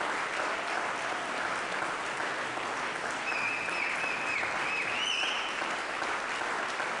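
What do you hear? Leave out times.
A large audience applauding and cheering right after the band stops.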